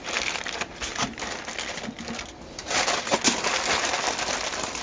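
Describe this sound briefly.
Aluminium foil crinkling and rustling in irregular bursts as it is folded and pressed tightly around a rack of ribs.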